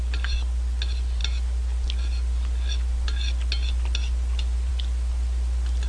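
Eating with a spoon close to the microphone: small irregular clicks of the spoon against the plate and mouth sounds of chewing, several a second, over a steady low electrical hum.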